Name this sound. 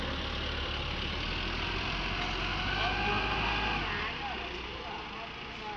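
forklift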